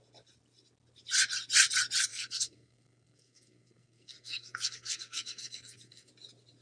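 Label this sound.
paintbrush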